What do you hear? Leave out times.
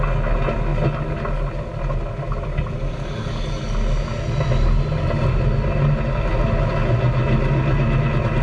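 Honda Pioneer 700-4 side-by-side's single-cylinder engine running steadily while driving.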